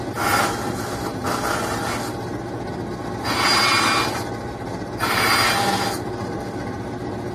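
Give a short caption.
Band saw running steadily, its blade cutting a small piece of wood in short bursts.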